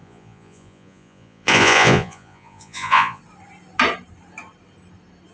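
A glass pot lid set down with a clatter about one and a half seconds in, followed by a few short clinks of a steel ladle against the pan and the hot rasam.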